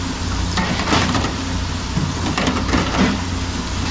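Chicken pieces deep-frying in a wire basket of hot oil, the oil sizzling and bubbling, over a steady low hum.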